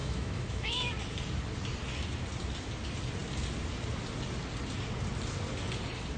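A domestic cat gives one short meow about a second in, over a steady hiss of rain.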